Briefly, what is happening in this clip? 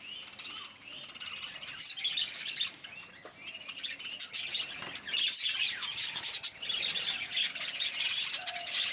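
A flock of budgerigars chattering and warbling: dense, rapid high chirps that come and go in stretches, with a couple of quieter spells between.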